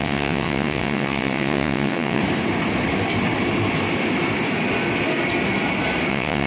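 Vande Bharat electric multiple-unit train rolling past, a steady rumble of wheels on rail with a faint high steady whine over it.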